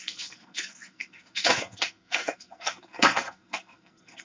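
Foil wrapper of an Upper Deck Tim Hortons Team Canada hockey card pack being torn open and crinkled by hand: a quick run of crackling rustles, loudest about a second and a half and three seconds in.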